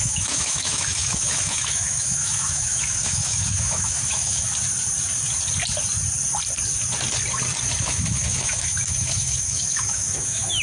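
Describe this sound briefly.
Ducks bathing in a shallow rain puddle: faint, repeated splashing and wing flapping in water.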